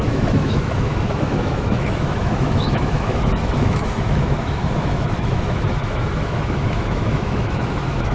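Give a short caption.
Vehicle rumble heard from inside the cabin: the engine and tyres running steadily over a rough gravel track.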